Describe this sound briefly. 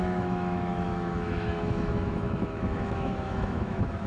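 Federal Signal Eclipse 8 outdoor warning siren ending its steady Alert tone.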